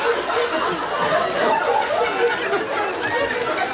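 Many children's voices chattering and talking over one another, with no single voice standing out.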